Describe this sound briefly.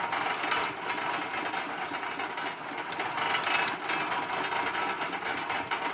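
Single-cylinder stationary diesel engine running steadily, turning a flat-belt pulley drive, with a dense mechanical clatter of rapid knocks.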